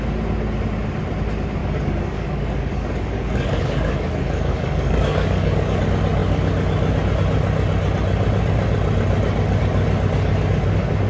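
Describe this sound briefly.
Diesel engine of a crawler loader running steadily under load with a low hum.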